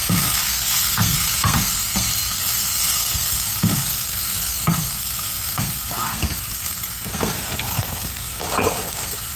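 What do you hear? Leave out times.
Sausage slices and fresh spinach sizzling in a frying pan, a steady hiss with scattered light taps.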